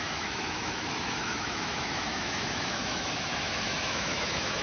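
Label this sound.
waterfall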